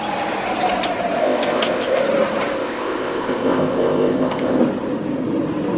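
Metal spoon stirring thick curry in a pot, with a few light clinks against the pot. Underneath runs a hiss and a steady whine that slowly falls in pitch.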